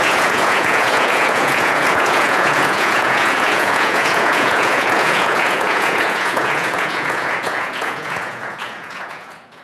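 Audience applauding with dense clapping, which dies away over the last few seconds and then cuts off abruptly.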